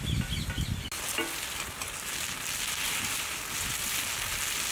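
Omelettes frying on a flat iron griddle over a wood fire, with an even, steady sizzle. Before the sizzle takes over about a second in, there is a low rumble with a few bird-like chirps, and a short tick comes just after.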